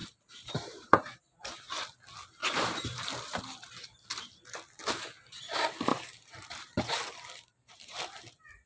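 Clear plastic packaging crinkling and rustling in irregular crackles as an embroidered shirt is pulled out of its wrap.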